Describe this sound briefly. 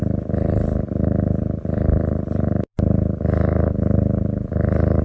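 Domestic cat purring steadily, the purr swelling and easing in a regular rhythm with each breath.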